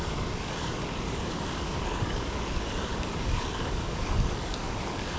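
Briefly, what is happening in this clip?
Wind blowing across the microphone, a steady rushing noise with a low rumble, broken by a few sharp clicks.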